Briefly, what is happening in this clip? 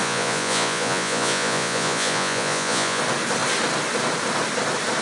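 Steady machinery noise on the floor of a plastic injection-moulding plant.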